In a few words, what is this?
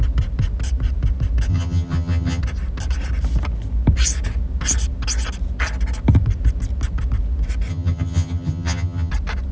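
hands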